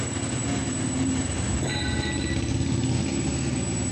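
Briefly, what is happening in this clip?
Large heavy-duty Raghbir engine lathe turning a big metal workpiece, its drive and the cutting tool giving a loud, steady machine noise as the tool peels curled chips off the job.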